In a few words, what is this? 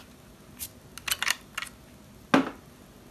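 camera motor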